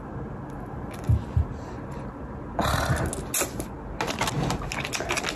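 Metal bracelets and a link watch being fastened on the wrist: two soft thumps, a brief rustle, then a run of light clicks and clinks.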